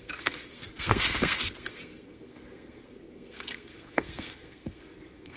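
Small handling noises: plastic nail tips clicking against fingers and each other, with a brief rustle about a second in, then a few sparser clicks.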